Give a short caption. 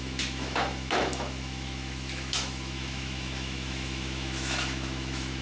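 Stainless-steel pressing plates and plastic cheese moulds knocking and clattering as they are stacked in a vertical cheese press.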